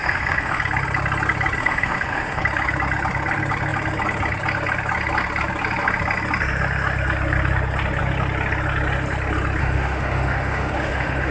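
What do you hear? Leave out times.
Diesel engines of an asphalt paver and the dump truck feeding it running steadily, with a few low knocks in the first part.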